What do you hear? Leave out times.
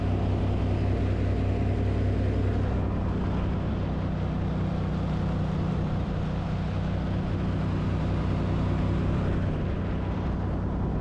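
Briggs & Stratton Vanguard V-twin engine on a Gator-Tail surface-drive mud motor running steadily at speed, pushing an aluminium boat across open water.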